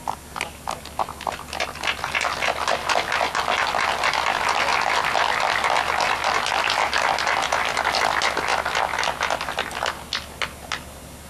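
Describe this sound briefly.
Audience applauding.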